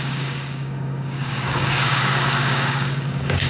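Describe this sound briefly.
Pan cooking.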